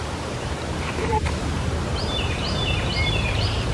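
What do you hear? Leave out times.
Red-tailed hawks calling.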